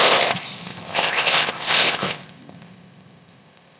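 Helium being breathed in from a foil party balloon held to the mouth: three hissing rushes of gas with the balloon crinkling, the last ending about two and a half seconds in.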